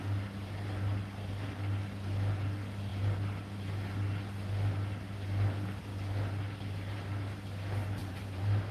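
Hotpoint NSWR843C front-loading washing machine tumbling a load: a steady motor hum with water and laundry sloshing in the turning drum, swelling and easing in a regular rhythm.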